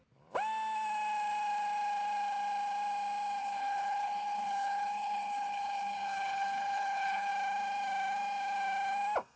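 Low-speed tire buffer fitted with a buffing rasp, running against the inner liner of a tire to buff the area around a puncture ready for a repair unit. It spins up quickly about half a second in, holds a steady whine, and stops abruptly near the end.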